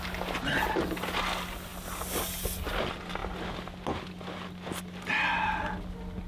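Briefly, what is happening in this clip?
Tire plug being pushed into a punctured all-terrain tire with a T-handle insertion tool: small scrapes and clicks of the tool working in the rubber.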